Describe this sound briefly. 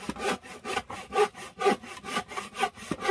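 Wooden frame saw cutting through a wooden board by hand.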